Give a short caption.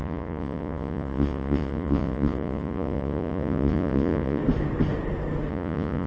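Southern electric multiple-unit train running past along the platform, its wheels clicking in regular groups over the rail joints above a steady hum.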